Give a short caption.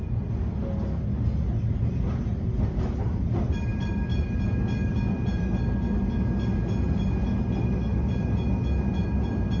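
Kolkata tram running, heard from inside the passenger car.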